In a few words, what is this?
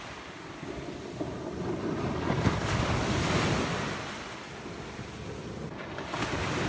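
ocean waves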